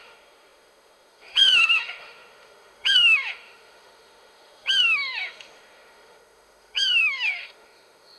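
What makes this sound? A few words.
buzzard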